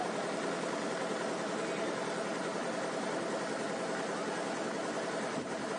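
A steady engine-like drone with a constant humming tone.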